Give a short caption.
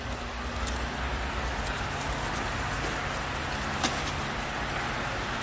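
City street traffic: cars driving past, with a steady low rumble and road noise.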